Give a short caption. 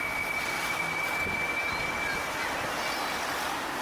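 Steady low rumble of city traffic.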